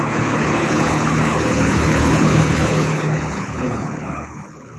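A motor vehicle passing by, its engine and road noise growing louder to a peak about halfway, then fading away near the end.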